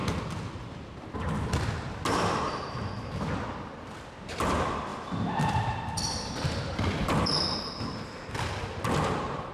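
A handball rally: the rubber ball is struck by gloved hands and smacks off the walls and floor of an enclosed court, giving a series of sharp, echoing smacks at irregular spacing. A few short high squeaks of shoes on the hardwood floor come about two-thirds of the way through.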